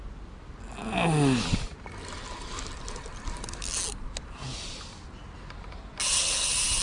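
Spinning fishing reel being cranked, with short scraping and rushing noises; the loudest is a rush of noise lasting about a second, some six seconds in. About a second in there is a short sound that falls in pitch.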